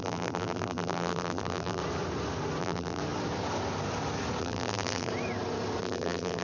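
A pack of dirt late model race cars with crate V8 engines running at speed on the track, a steady loud drone of several engines overlapping.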